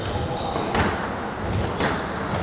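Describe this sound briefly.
Squash rally.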